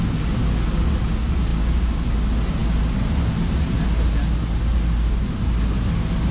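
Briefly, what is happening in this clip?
Steady, loud background noise of a large indoor gym: a constant low rumble and hum under an even hiss, with indistinct voices.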